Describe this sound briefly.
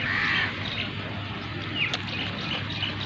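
A dove cooing outdoors.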